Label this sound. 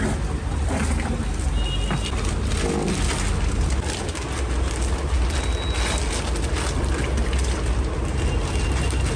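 plastic bag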